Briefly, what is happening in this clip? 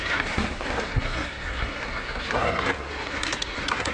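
Mountain bike riding over a dirt trail: a steady rush of tyre and trail noise with a low rumble, broken by frequent rattles and clicks from the bike.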